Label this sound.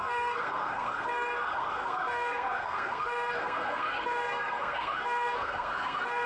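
siren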